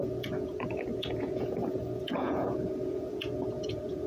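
A swallow of juice from a bottle right at the start, then scattered wet lip smacks and tongue clicks as the drink is tasted, with a short breathy sound about two and a half seconds in.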